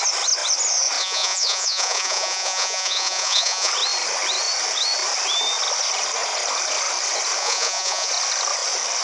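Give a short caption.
Stream water rushing steadily over rocks, with small birds chirping now and then.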